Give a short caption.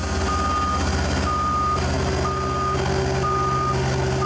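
Caterpillar tandem asphalt roller's diesel engine running steadily.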